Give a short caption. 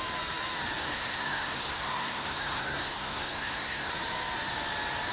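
FPV quadcopter's brushless motors and propellers whining, heard from on board. The pitch holds steady with brief dips and swoops as the throttle changes.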